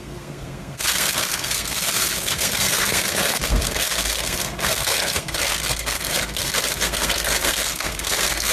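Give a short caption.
Aluminium foil crinkling and crumpling as hands fold and press it closed into a parcel around the food.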